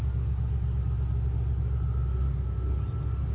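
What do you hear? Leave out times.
Steady, loud low rumble of a 47 m Heesen motor yacht's engines running as she manoeuvres stern-first into her berth.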